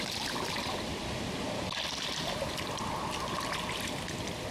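Water splashing and trickling at the river's edge as a small fish is released back into the river by hand, with short splashes in the first second and the loudest about two seconds in.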